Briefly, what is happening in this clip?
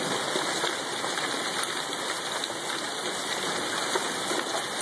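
Small hailstones mixed with rain pelting grass and a wet concrete sidewalk: a steady, dense hiss with scattered sharper ticks of individual stones.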